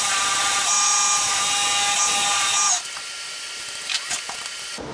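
Wood lathe spinning a wood-and-acrylic-resin vase blank while a turning tool cuts away its soft, under-cured resin top: a loud cutting hiss with a steady whine under it. It cuts off a little past two and a half seconds in, followed by a few light knocks of handling.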